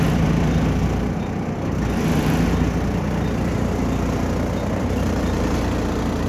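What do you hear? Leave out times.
Volvo B7RLE single-deck bus's six-cylinder diesel engine running under way, heard from inside the passenger saloon, with road noise and several brief louder swells.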